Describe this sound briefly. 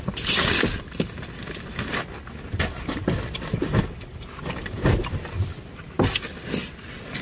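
A reusable shopping bag and its contents being handled and put away: scattered knocks and clicks.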